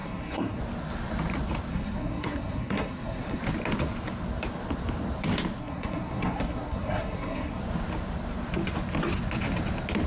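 Irregular plastic clicks, taps and knocks of hands working the plastic wheel-well liner and its push clips, with one sharper knock about halfway through.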